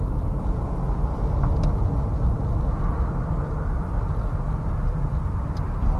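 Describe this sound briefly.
Car driving.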